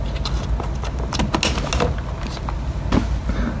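Sharp plastic clicks and taps from the controls of a Panasonic P2 camcorder as it is switched on: a cluster of clicks about one and a half seconds in, the loudest of them then, and one more near three seconds, over faint room tone.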